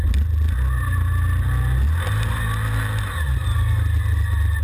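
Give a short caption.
ATV engine running loud and close as the quad is ridden along a muddy trail. Its pitch rises and falls as the throttle opens and closes, with a few brief lulls.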